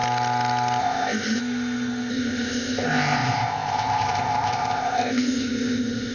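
Sandvik CoroMill Plura HFSM solid carbide end mill side-milling metal in a CNC machining centre with a WaveForm toolpath. The cutter sings with a steady pitched tone in two passes of about two seconds each. The first pass stops about one and a half seconds in, and the second runs from about three seconds to just past five. Between passes a lower machine hum carries on while the tool repositions.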